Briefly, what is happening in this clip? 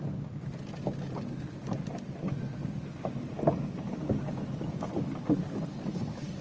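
Car moving slowly, heard from inside the cabin: a steady low engine and road rumble, with scattered light clicks and ticks.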